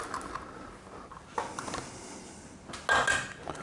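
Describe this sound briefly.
Eggs being cracked against a stainless steel mixing bowl and pulled open by hand.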